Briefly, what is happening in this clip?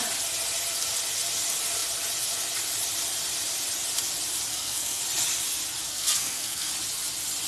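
Chicken pieces sizzling steadily in a hot nonstick skillet, a high, even frying hiss.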